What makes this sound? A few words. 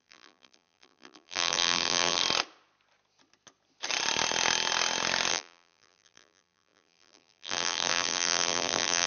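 power driver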